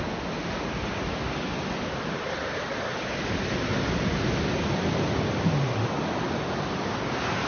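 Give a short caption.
Surf washing on a beach with wind on the microphone.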